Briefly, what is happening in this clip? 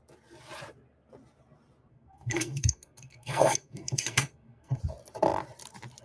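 Plastic shrink wrap being torn and peeled off a cardboard trading-card blaster box, in irregular crackling bursts. After a short pause the cardboard box is torn open.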